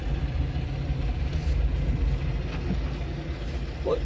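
Car engine and road noise heard from inside the moving car: a steady low rumble that eases slightly toward the end.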